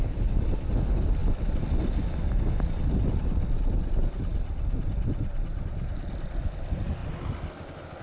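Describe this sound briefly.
Motorcycle on the move with heavy wind noise on the microphone.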